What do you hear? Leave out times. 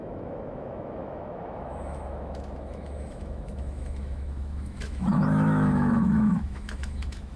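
Twin radial-engine propliner making a low pass.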